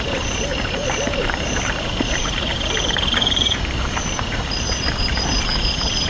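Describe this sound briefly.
Wild boar and piglets foraging in leaf litter: scattered rustling, crunching and snuffling.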